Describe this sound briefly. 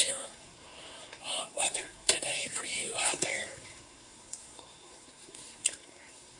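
Close-miked chewing of a ham and egg sandwich, with wet mouth sounds in irregular bursts.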